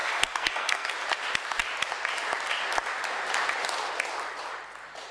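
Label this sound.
applause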